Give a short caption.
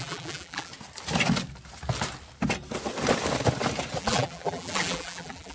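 Gloved hands rummaging through a bin of discarded household items: objects knocking, clattering and clinking together in an irregular run of sharp noises.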